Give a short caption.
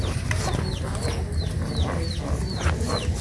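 Chickens.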